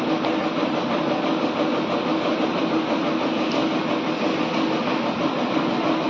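Steady machinery noise: a constant hum over a broad hiss.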